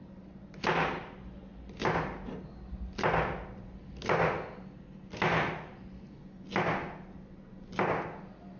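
Kitchen knife chopping a bundle of okra pods into short pieces on a plastic cutting board: seven crisp cuts at an even pace, about one a second.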